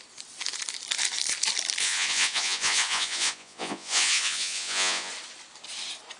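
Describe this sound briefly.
Foil wrapper of a Topps Finest trading-card pack being torn open and crumpled.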